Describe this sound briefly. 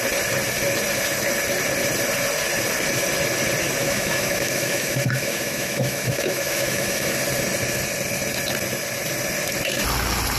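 Broth simmering and bubbling in a frying pan of chicken pieces, a steady soft sizzling bubble.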